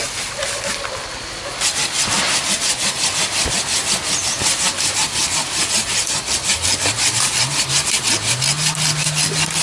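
Hand saw cutting through wood in quick, even back-and-forth strokes, about three a second, starting about two seconds in.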